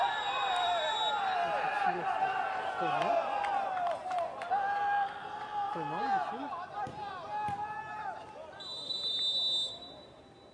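Footballers shouting over one another on the pitch, with a referee's whistle blown in two long blasts, one at the start and a louder one near the end, after which the shouting stops.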